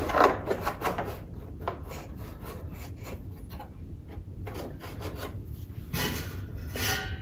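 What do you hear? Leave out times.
Phillips screwdriver working the screws of the metal carburetor bracket on a riding mower engine: faint scraping and rubbing with small metal clicks and taps.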